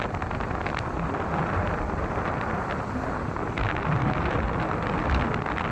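Wind rushing over the microphone on a moving Yamaha motorcycle, mixed with the bike's running and road noise, with a few sharp crackles in the second half.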